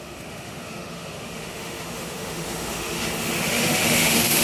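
A heavy truck on the highway approaching, its engine hum and tyre noise growing steadily louder until it passes close by near the end.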